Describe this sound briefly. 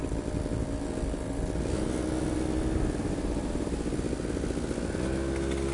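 Quad ATV engines running as they cross sand dunes.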